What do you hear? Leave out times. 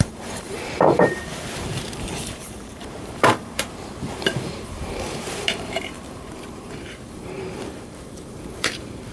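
Kitchen utensils and bowls being handled while thick batter is mixed: a measuring cup and spatula clinking and scraping against a glass mixing bowl and ceramic bowls.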